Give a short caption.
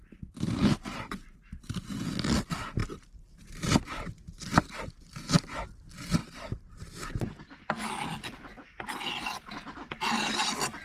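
Kitchen knife chopping onion on a thick wooden chopping block: irregular crisp cuts and knocks of the blade on the wood. Later the knife scrapes the chopped onion across the board.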